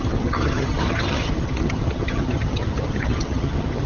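A person chewing a mouthful of powdery, finely gritty edible clay (Mavu unbaked clay) with the mouth closed. The chewing is faint, with a few small scattered mouth clicks.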